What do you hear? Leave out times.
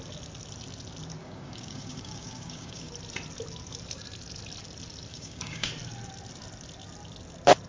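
Water trickling and dripping as a steady hiss, with a few faint drips.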